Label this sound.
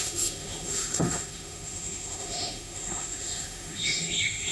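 bird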